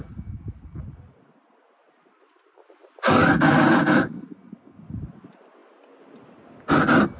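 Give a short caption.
Gas roofing torch blasting flame in four short bursts over bitumen membrane.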